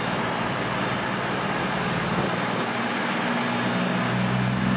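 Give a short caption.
Class 221 Super Voyager diesel-electric multiple unit moving through the platform, its underfloor diesel engines giving a steady drone.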